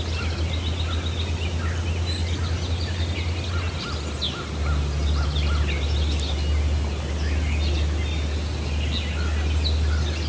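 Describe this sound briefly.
Outdoor ambience of several birds singing and calling.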